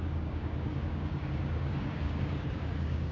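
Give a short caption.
Street traffic passing close by.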